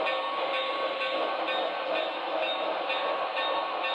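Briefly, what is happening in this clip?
Model of a Pennsylvania Railroad T1 duplex steam locomotive and tender running along the track: a steady running noise with a faint regular beat and some hiss.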